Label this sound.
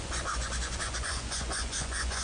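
pen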